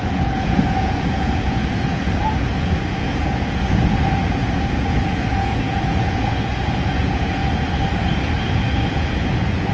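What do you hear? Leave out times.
Steady running noise heard from inside a JR West electric commuter train's passenger car: rumble of wheels and running gear with a constant mid-pitched whine.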